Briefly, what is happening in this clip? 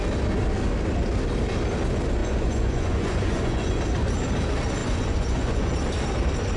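Freight train of open-top hopper cars rolling past close by: a loud, steady rumble of steel wheels on rail.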